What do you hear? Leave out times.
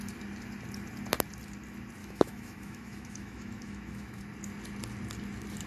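Hedgehogs chewing mealworms and moving about on a plastic floor: a continuous scatter of small crunching clicks.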